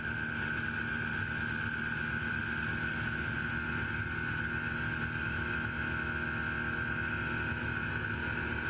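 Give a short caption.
Off-road Trophy Lite race truck's engine running at steady high revs while driving at speed.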